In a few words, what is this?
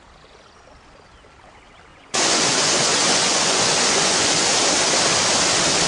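waterfall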